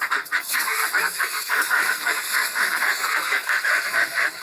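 A flock of ducks quacking, many calls overlapping in quick succession.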